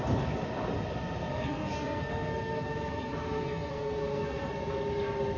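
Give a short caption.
Inside a Kawasaki–Nippon Sharyo C151 metro train running on an elevated track: steady running rumble of wheels and motors with a steady whine from the traction equipment.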